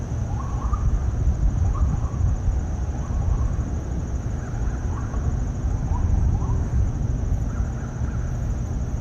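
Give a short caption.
Outdoor ambience.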